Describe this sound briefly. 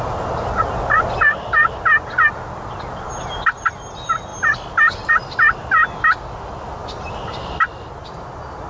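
Turkey call sounding hen yelps, very loud and close.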